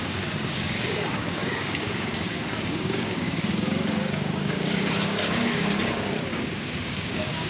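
Busy roadside street-market ambience: indistinct background voices over steady traffic noise, with a motor vehicle growing louder in the middle for a couple of seconds.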